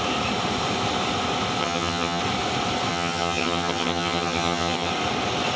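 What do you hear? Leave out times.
A steady mechanical drone with a hiss, even in level throughout.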